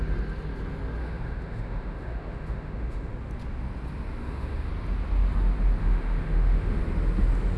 Lane, Section, Zhōngyāng North Rd, Beitou - Mother and child
Mother and child, Walking on the road, Traffic Sound, Binaural recordings, Zoom H6+ Soundman OKM II